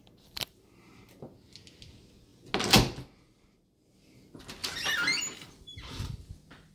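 Interior doors being opened and shut: a click, then a loud bump about three seconds in, then a squeaking, scraping stretch and another bump near the end.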